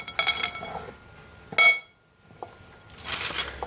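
Metal fork clinking against a ceramic dish while cutlets are breaded: a few light clinks, then one sharper ringing clink near the middle. A short scraping rustle of breadcrumbs follows near the end.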